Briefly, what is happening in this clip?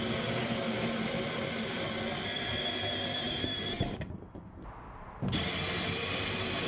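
Milwaukee M18 FUEL compact band saw (2829), a cordless brushless band saw, running and cutting through half-inch rigid steel conduit: a steady high-toned running sound.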